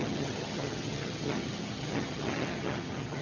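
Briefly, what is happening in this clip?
Tunnel car wash machinery running: a steady low hum with a hiss of water spray and scattered clanks and knocks.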